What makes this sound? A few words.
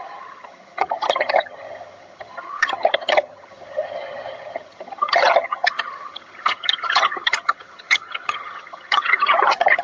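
water splashing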